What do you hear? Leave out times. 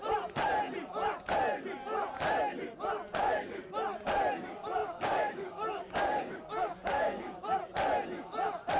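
Crowd of men performing matam.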